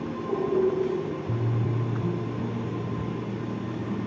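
A steady low mechanical drone over background noise, its low hum growing stronger about one and a half seconds in.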